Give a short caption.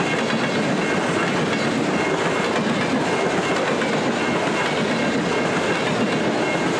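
Steel wheels of covered hopper grain cars rolling past on the rails: a loud, steady rumble and clatter that holds without a break.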